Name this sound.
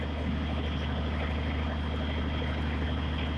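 generator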